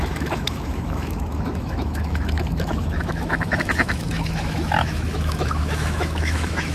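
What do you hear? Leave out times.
A flock of mallard ducks quacking around the water's edge, with the swans and ducks jostling in the water.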